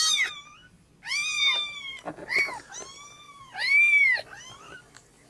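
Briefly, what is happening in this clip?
Very young kittens mewing again and again: short, high-pitched mews that rise and fall, sometimes overlapping.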